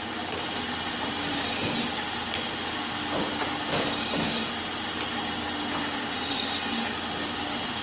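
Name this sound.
band saw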